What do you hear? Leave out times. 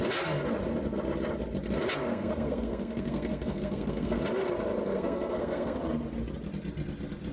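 Suzuki GSX-R 750 inline-four motorcycle engine in a home-built chopper starting for the first time: a short click.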